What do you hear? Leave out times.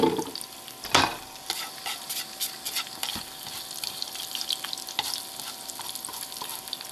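Garlic and dried red chili sizzling gently in olive oil in a non-stick frying pan.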